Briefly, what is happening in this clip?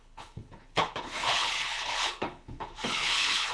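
Hand sanding a dried coat of filler on plasterboard walls.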